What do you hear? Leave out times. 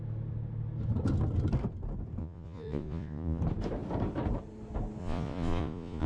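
Rear-loader garbage truck with its engine running under a steady low drone, while its packer crushes trash in the hopper with repeated clattering and crunching knocks.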